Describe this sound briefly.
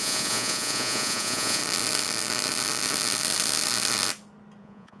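MIG welder arc crackling as weld is laid on a steel gear.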